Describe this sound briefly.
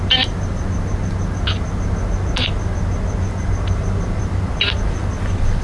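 Steady low electrical hum with a faint, fast, high ticking under it, broken by about five short, sharp clicks or chirps.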